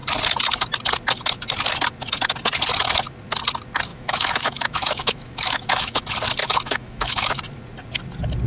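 Typing on a computer keyboard: a quick, irregular run of key clicks with short pauses, trailing off near the end.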